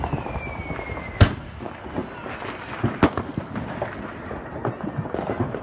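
Fireworks going off: continuous firecracker crackle, with two loud bangs a little under two seconds apart. A short whistle falling in pitch ends in the first bang.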